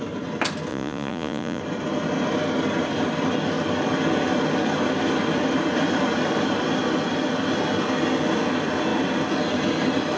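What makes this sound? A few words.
blowtorch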